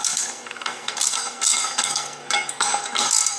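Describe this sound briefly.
Metal clicking and tapping of the clutch parts being handled.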